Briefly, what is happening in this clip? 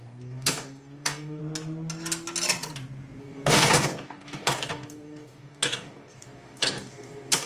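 Jennings Sun Chief five-cent slot machine being played, its handle pulled over and over.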